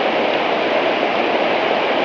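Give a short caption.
Small spring trickling out of a rock crevice and splashing over stones into a shallow pool: a steady, unbroken rush of running water.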